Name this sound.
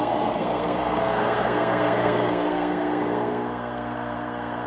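espresso machine pump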